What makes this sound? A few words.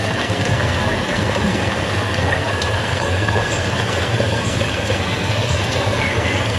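water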